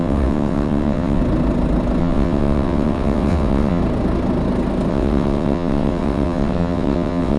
berlin: friedelstraße - the city, the country & me: windy night
windy night, small flags of a nearby toyshop fluttering in the wind, someone warming up the motor of his car, taxis, passers by
the city, the country & me: february 1, 2013